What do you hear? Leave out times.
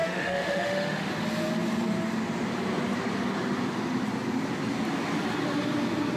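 Oscar H-set electric intercity train pulling away from the platform.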